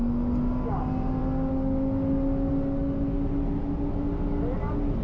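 Lamborghini Huracán's 5.2-litre V10 heard from inside the cabin under full throttle, its steady note slowly rising in pitch as the car accelerates, with a brief dip in pitch near the end.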